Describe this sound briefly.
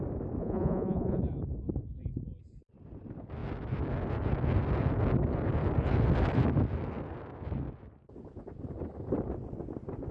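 Wind buffeting the microphone in loud gusts.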